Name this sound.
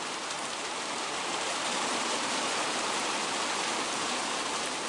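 rain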